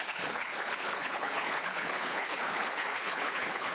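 Audience applauding: many hands clapping, breaking out suddenly and holding steady.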